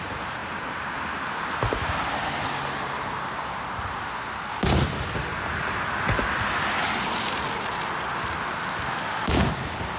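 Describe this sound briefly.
Aerial fireworks shells bursting.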